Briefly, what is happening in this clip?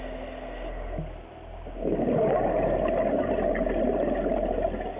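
Scuba diver's regulator exhaust bubbles heard underwater.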